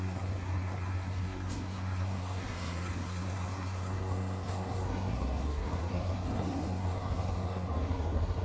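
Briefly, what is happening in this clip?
Heavy diesel engines of earthmoving machinery running steadily with a deep drone, with a few sharp knocks and clanks along the way.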